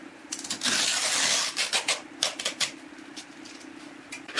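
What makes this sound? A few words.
scissors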